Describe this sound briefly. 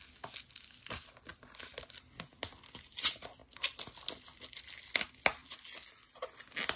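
Paper and plastic album packaging being handled: intermittent rustling, crinkling and small clicks.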